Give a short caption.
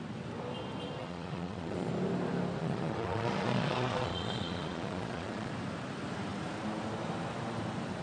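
Street traffic on wet asphalt: motorbikes and cars pull away from a junction, their engines rising in pitch in three waves.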